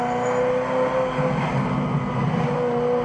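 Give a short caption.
Ferrari F355's V8 engine running under way, its note drifting slowly up and down with speed.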